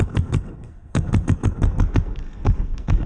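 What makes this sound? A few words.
paintball marker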